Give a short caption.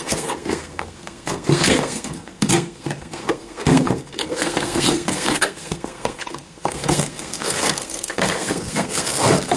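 Fingernails scratching and picking at the tape seal of a cardboard box, with irregular taps, scrapes and rustles of cardboard as the box is opened.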